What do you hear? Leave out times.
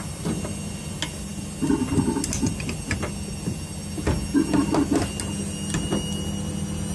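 Scattered clicks and knocks of brass plumbing fittings and copper pipe being handled, over a steady low hum with a faint whine that slowly rises in pitch.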